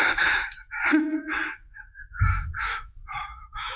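A man laughs briefly about a second in, then takes a run of short, ragged, breathy gasps, with a dull low rumble under them about halfway through.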